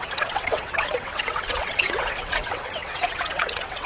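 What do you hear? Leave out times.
A colony of white-eyes (pleci) calling together: a dense, continuous chorus of overlapping short, high chirps and twitters.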